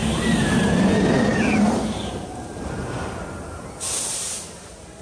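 Intamin launch coaster train rushing along the steel track and up the tower. It makes a rumbling rush that swells to a peak a second or two in and then fades, with a short hiss about four seconds in.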